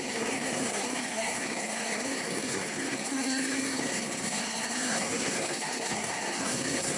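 Mahindra Yuvo Tech 275 DI tractor's three-cylinder diesel engine running hard under heavy load, its pitch rising and falling as the tractor strains to haul a trolley with its wheels bogged down in deep mud.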